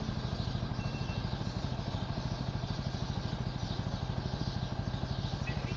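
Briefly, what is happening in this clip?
A motorcycle engine idling steadily.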